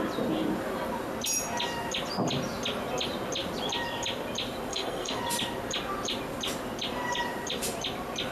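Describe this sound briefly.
Common tailorbird singing.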